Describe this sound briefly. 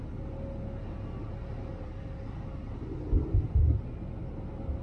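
Large passenger ferry under way: a steady low rumble from its engines and the churning water, with a faint steady hum and a few short low thumps.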